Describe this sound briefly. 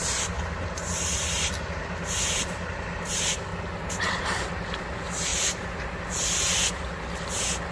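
Vehicle driving in heavy rain, heard from inside.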